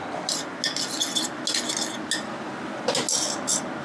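Light, sharp clicks and clatters of small hard items being handled at a kitchen bench, about a dozen in a few seconds.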